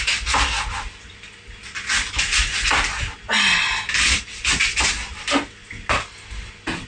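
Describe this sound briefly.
Kitchen knife chopping a firm vegetable into chunks on a wooden chopping board: irregular sharp knocks of the blade striking the board.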